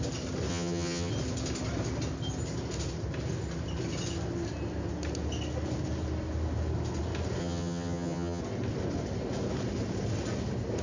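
Go North East bus 8323 on the move, heard from inside: a steady engine drone and road rumble, with loose interior fittings rattling.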